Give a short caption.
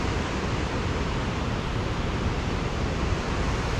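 A river in high, muddy flood rushing over a rock ledge and through whitewater rapids: a loud, steady rush of water with no let-up.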